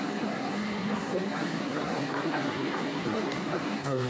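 Steady room noise of a workroom: a hiss with a low machine hum, with faint murmuring voices and a few light clicks from hand work at the tables.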